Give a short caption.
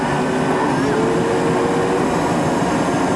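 Motorcycle engine under way, its revs rising and falling repeatedly as the rider works through curves and gear changes.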